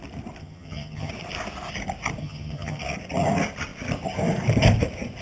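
Two dogs, a Boxer and a Groenendael (Belgian Shepherd), play-fighting: scuffling paws on concrete mixed with the dogs' own play noises, irregular and getting louder about two and a half seconds in, with the loudest burst shortly before the end.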